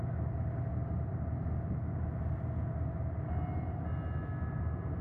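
Ferry's engines running with a steady low rumble, mixed with the rush of the churning propeller wake, heard from the open stern deck.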